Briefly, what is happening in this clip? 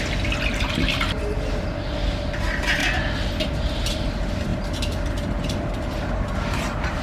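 Liquid sloshing and splashing as a metal ladle stirs a thick fish-head soup in a pan, with a faint steady hum underneath.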